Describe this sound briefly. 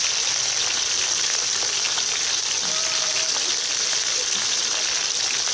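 Whole mackerels frying in shallow hot oil in a metal wok: a steady sizzle full of fine, dense crackling spatter.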